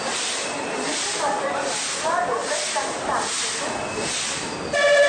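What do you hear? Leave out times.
Train running on rails with a regular wheel clatter over rail joints.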